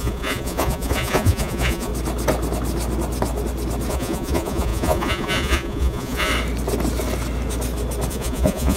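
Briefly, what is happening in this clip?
A rag scrubbing acetone over a bare steel pistol slide: a steady, faint rubbing with scattered light clicks and taps from the slide and gloved hands.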